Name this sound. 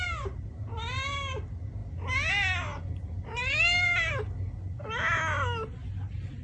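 kitten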